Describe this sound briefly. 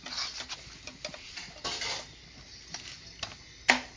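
Clinks, clicks and rubbing scrapes of hands handling small brush-cutter engine heads and their metal parts.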